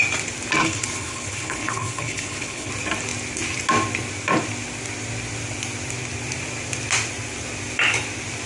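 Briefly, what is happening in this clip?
A wooden spatula stirring dried red chillies and whole spices frying in oil in a non-stick pan, the tempering stage of a chutney. A faint steady sizzle runs under a dozen or so scattered knocks and scrapes of the spatula against the pan.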